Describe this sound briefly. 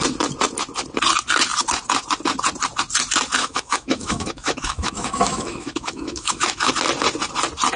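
A person biting and chewing lumps of charcoal.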